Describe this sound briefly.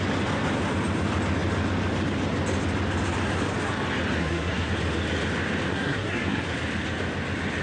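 Freight cars (tank cars and boxcars) rolling past: a loud, steady noise of steel wheels on rail, with wheels clicking over the rail joints.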